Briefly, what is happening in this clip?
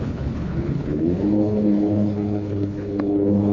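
Road traffic passing on a wet city street, with a steady rumble of engines and tyres.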